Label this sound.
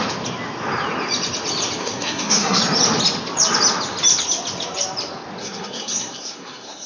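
stream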